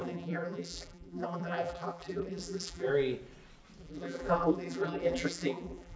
Vogue Theatre, River St., Manistee, MI, USA - Projector Booth
Tour of old projector booth, shortly before start of renovation project (theatre built in 1938). Voice of Travis Alden. Climbing ladder, sounds of old projector parts piled on floor and metal cabinets for film reels. Stereo mic (Audio-Technica, AT-822), recorded via Sony MD (MZ-NF810).
23 March 2011, ~12:00